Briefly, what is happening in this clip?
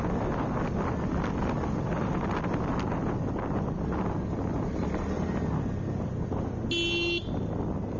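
Wind rushing over the microphone and the running noise of a TVS Ntorq 125 scooter under way.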